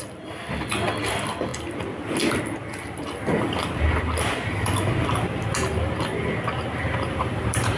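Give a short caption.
Close-up eating sounds of a person eating dahi pakhala (water-soaked rice with curd) by hand: wet squelching as fingers mix the rice in its liquid, with chewing and small mouth clicks.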